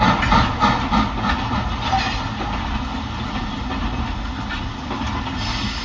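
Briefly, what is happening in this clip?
Steam locomotive recording played through a Toyota Prius's stock factory speakers from an entry-level Kenwood car-navigation head unit, heard inside the parked car's cabin with the engine off.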